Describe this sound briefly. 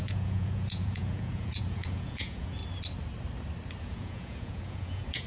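Dissim pipe lighter's igniter clicking about twenty times at uneven intervals without lighting. The lighter sparks but the butane will not catch. A steady low hum runs underneath.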